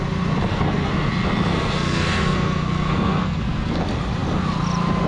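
Hero Splendor's 100 cc single-cylinder four-stroke engine running steadily while riding at road speed, heard from the rider's seat with wind rushing over the microphone.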